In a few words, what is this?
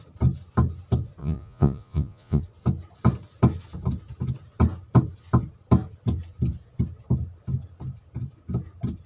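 boat engine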